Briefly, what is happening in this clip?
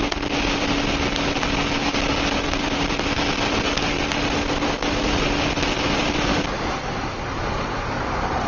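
Motorcycle running at highway speed from the rider's seat, its steady engine note climbing slowly as it accelerates under loud wind and road noise.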